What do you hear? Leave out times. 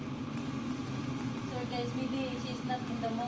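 Steady, even hum of a kitchen range hood exhaust fan running over the stove.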